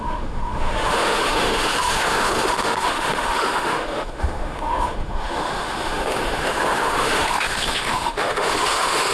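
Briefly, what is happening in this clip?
Edited run of outdoor clips of a small electric RC buggy being driven: mixed motor whine, tyre and wind noise that changes abruptly at each cut.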